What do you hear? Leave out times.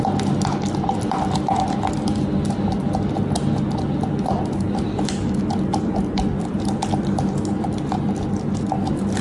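Silicone spatula stirring and mashing shea butter with sweet almond oil in a beaker.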